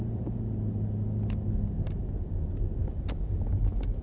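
Cadillac CTS-V's V8 running at low speed, heard from inside the cabin as the car rolls slowly. A steady low hum for the first couple of seconds gives way to a rougher, uneven rumble, with a few light clicks.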